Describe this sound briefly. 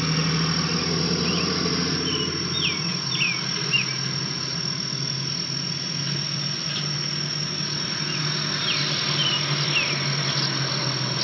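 Outdoor ambience at a treetop nest: a steady high-pitched whine runs throughout, with many scattered short chirps of small birds and a low rumble underneath.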